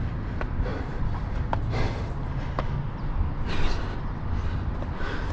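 A climber breathing hard in heavy breaths every second or two, over a steady low rumble of wind on the microphone, with a few sharp taps of hands and shoes on the roller coaster's steel track rungs.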